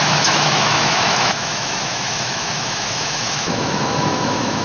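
Enoki mushrooms deep-frying in a pot of hot oil: a steady, rain-like sizzle, with one sharp tick about half a second in.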